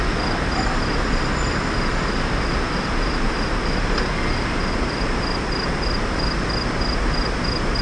Menashe Ben Israel St, Jerusalem, Israel - Old Graveyard in Jerusalem
Old Graveyard in Jerusalem, Evening time
מחוז ירושלים, ישראל, 24 November 2019